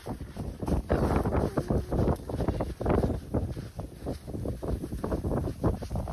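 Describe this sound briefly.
Wind buffeting the phone microphone in heavy, uneven gusts, with irregular crunches and rustles as the otter is handled in the snow.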